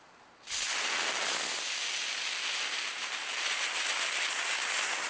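A ground bloom flower firework burning: a loud, steady hiss of spark-jetting composition that starts suddenly about a second in and cuts off near the end.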